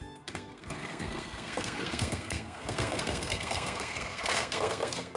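Lightning McQueen toy car rattling mechanically with many small clicks, and a cluster of louder sharp clicks about four and a half seconds in.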